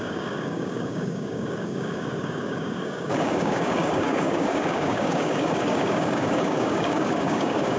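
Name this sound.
river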